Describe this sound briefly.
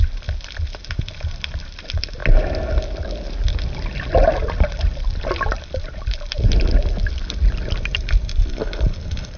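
Scuba diver breathing through a regulator underwater.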